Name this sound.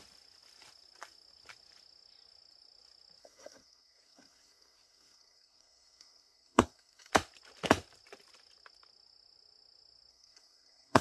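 chopping wood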